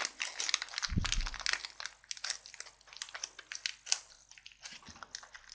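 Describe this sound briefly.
Irregular crinkling and crunching close to the microphone. There are a few dull low thumps.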